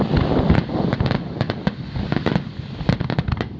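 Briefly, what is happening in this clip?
Fireworks display with aerial shells bursting in quick succession.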